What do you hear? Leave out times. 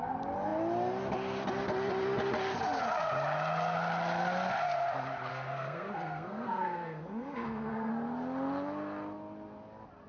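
Drift car's engine revving hard, its pitch rising and falling repeatedly as the throttle is worked, with the tyres squealing through the slide.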